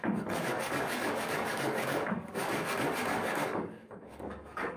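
Hand saw cutting across a wooden board: rapid back-and-forth strokes of the teeth rasping through the wood, which ease off and go quieter about four seconds in.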